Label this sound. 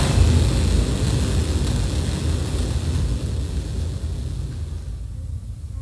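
concert band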